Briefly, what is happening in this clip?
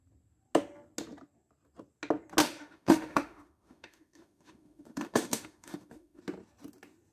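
A clear plastic bottle handled close to the microphone.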